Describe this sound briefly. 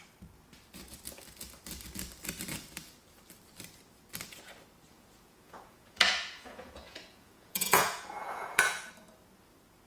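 Kitchen knife cutting the kernels off an ear of supersweet corn on a cutting board: an irregular run of crisp slicing strokes as the kernels fall onto the board.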